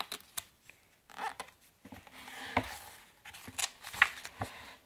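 A page of a hardcover graphic novel being turned by hand: paper rustling and scraping in several short, irregular strokes.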